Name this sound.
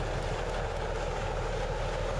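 diesel locomotive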